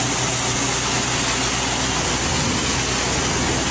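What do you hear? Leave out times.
Hot-water carpet extraction wand drawn over carpet, its vacuum suction a steady rushing with a low hum underneath.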